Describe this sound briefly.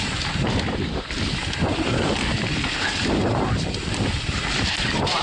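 Wind buffeting a helmet camera's microphone over the rumble of a mountain bike's tyres rolling fast down a trail, with scattered knocks and rattles from the bike over bumps.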